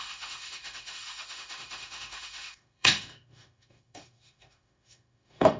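Liquid sloshing in a metal two-tin cocktail shaker during a dry shake of raw egg, cream, syrup and rum without ice; the shaking stops a little under two and a half seconds in. Two sharp metallic knocks follow, one about two and a half seconds in and one near the end, as the tins are broken apart and set down on the bar.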